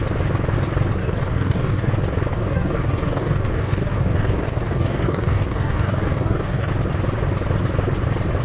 Sound effects > Other mechanisms, engines, machines
250801 194021 PH Ferry boat engine
Ferryboat engine. Recorded between Calapan city and Batangas city (Philippines), in August 2025, with a Zoom H5studio (built-in XY microphones).
ambience, atmosphere, boat, container-ship, diesel, engine, ferry, ferryboat, field-recording, loud, machine, machinery, mechanism, motor, motorboat, noise, noisy, Philippines, seaman, seamen, ship, tanker